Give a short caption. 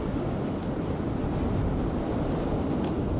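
Steady rush of surf breaking and washing over the rocks, with wind rumbling on the microphone.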